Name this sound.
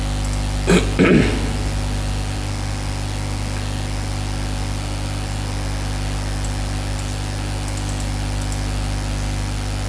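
microphone hum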